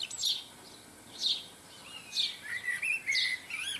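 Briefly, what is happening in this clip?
Small garden songbirds twittering and chirping, a busy run of short high notes and trilled phrases.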